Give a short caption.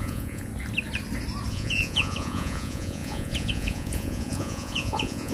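Young chicken peeping.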